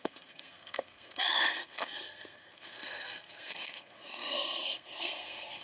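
A man's breath noises, a short sharp huff and later a longer breathy exhale, with small clicks and knocks from handling as he works a hook out of a bass's mouth.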